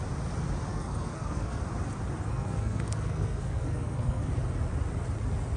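Steady road traffic noise with a low rumble.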